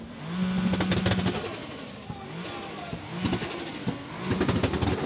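Turbocharged Toyota Supra MK4 revved hard about half a second in, then in a run of short throttle blips, with rapid pops and crackles from the exhaust.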